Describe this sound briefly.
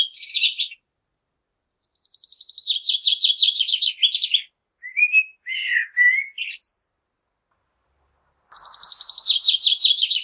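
Common blackbird singing in separate phrases.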